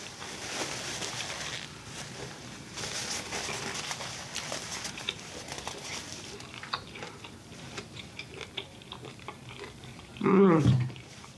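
Close-miked eating noises from a mukbang: wet chewing and lip-smacking with soft scattered clicks and the rustle of a paper napkin being handled. A brief hum of the voice comes about ten seconds in.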